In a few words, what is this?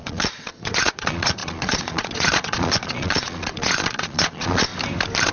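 rifle fire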